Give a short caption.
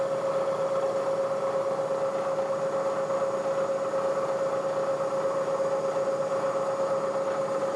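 Metal lathe running steadily, its spindle turning a long slender bar held on a live center, with a constant machine whine.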